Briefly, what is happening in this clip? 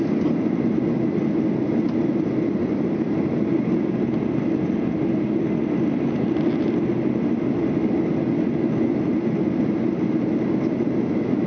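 Steady cabin noise inside a Boeing 737-800 in flight: the drone of its CFM56-7B jet engines and the rush of air past the fuselage, with a faint steady high whine.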